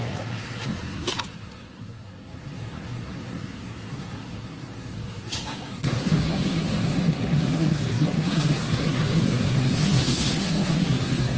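A few sharp knocks and handling rustles. Then, about five and a half seconds in, a steady engine drone begins suddenly, with a thin high-pitched whine above it that keeps breaking off.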